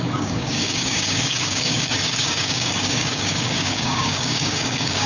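Oil in a frying pan sizzling as a spoonful of wet grated potato batter for a potato pancake goes into it. The sizzle starts sharply about a second in and then holds steady. The oil is strongly heated.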